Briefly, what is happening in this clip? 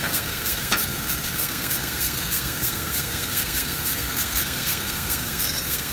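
2000 W fiber laser cutting stainless steel sheet: a steady hiss of gas jetting from the cutting head.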